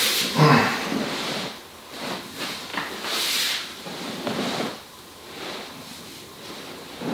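Soft, irregular rustling and brushing as a leg is lifted and bent on a padded treatment bench, with clothing and the bench cover shifting under the movement.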